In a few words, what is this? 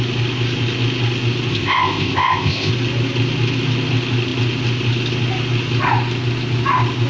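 machine hum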